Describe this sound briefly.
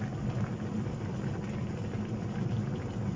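Chicken pieces cooking in their own juices in a frying pan: a steady simmering sizzle with a few small pops, over a low steady hum.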